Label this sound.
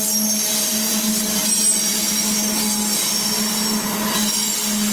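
freight train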